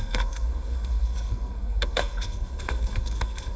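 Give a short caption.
Irregular small clicks and taps of a screwdriver, screws and the plastic case of an HP EliteBook 2530p laptop being handled while it is taken apart, over a low steady hum.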